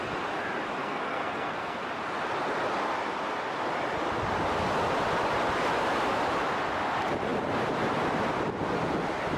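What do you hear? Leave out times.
Surf breaking on a sandy shore.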